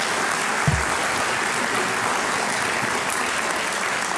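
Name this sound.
audience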